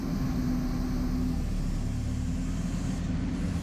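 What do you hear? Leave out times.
JCB 4CX backhoe loader's diesel engine running under hydraulic load as the backhoe arm digs and spreads soil.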